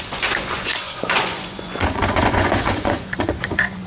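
A series of irregular light clicks and knocks, with one heavier knock about halfway through.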